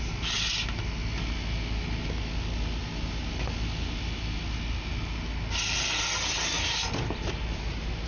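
Handling noise from a perforated metal gutter guard panel: a short scrape just under half a second in and a longer scrape lasting over a second near the end, over a steady low rumble.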